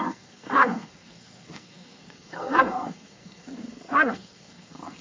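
A dog barking at a spraying garden sprinkler, in single sharp barks a second or two apart, about five in all, over the steady hiss of the water spray.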